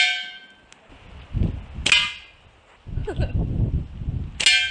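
Three ringing metallic clangs about two seconds apart: catapult shots hitting a metal target.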